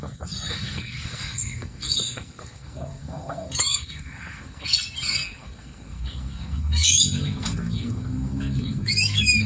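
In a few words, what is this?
bird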